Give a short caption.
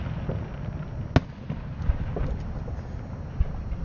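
Distant aerial fireworks shells bursting.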